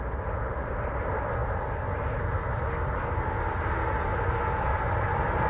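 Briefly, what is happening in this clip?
Douglas DC-10-30F freighter's three General Electric CF6-50 turbofans at takeoff thrust as the jet rolls, lifts off and climbs out.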